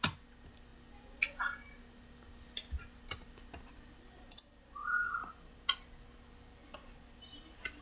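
Computer mouse and keyboard clicks while working in CAD software: single sharp clicks, roughly one a second.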